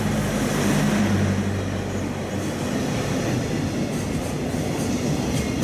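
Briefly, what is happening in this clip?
Container freight train's wagons running past at speed close by: a dense rumble and rattle of steel wheels on rail.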